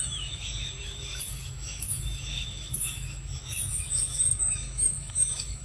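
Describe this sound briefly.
Forest ambience: a steady high-pitched insect drone.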